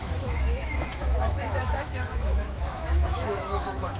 Na feira, cada barraca de cds escuta sua música, e testa seus dvds.
In the free market, each sailesman testing a different cd.